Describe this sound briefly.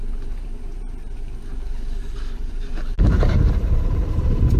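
A steady low hum.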